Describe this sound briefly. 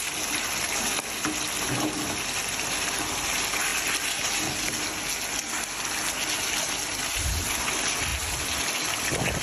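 Chicken adobo sizzling and bubbling hard in a hot pan as its sauce reduces, a steady dense hiss.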